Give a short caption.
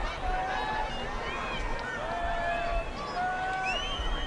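Football stadium crowd ambience: scattered shouts and calls from the stands and the field.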